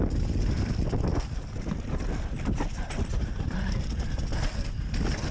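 Downhill mountain bike descending a rough, muddy dirt trail at speed: a steady rush of wind on the microphone and tyres on dirt, broken by irregular knocks and rattles from the bike over bumps.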